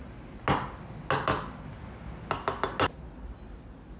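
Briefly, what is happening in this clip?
Sharp clicks and light clinks of small hard objects, coming in short clusters of two to four over a low steady room hum.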